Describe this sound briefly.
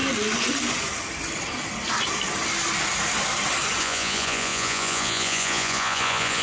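Vintage 1970s slot cars running around a plastic track, with a toy electric train running on its own track: a steady hissing whir of small electric motors and pickups on the rails.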